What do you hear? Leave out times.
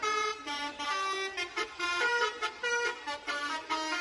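Bus telolet horn playing a quick, bouncy tune.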